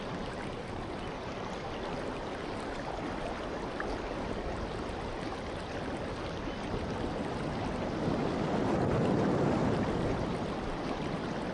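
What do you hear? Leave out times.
Ocean surf breaking on a rocky shore: a steady wash of water noise.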